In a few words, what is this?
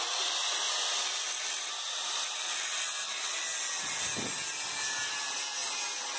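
angle grinder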